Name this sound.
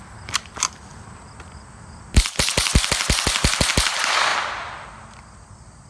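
rifle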